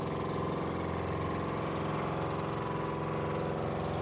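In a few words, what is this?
boat engine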